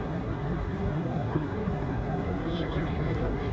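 Steady cabin noise of a Boeing 717 in flight: the rush of air past the fuselage mixed with the drone of its two rear-mounted turbofan engines.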